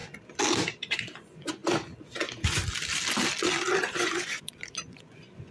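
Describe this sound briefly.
Kitchen clatter.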